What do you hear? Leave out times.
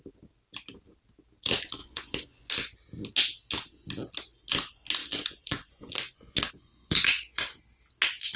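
Smartphone battery's clear film pull pouch crinkling and its adhesive crackling as fingers pull and peel the battery up from the frame.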